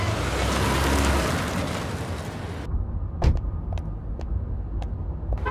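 Nissan Teana sedan driving in with tyre and engine noise that swells and then fades over about three seconds, cutting off abruptly. Then about four sharp footsteps click on paving.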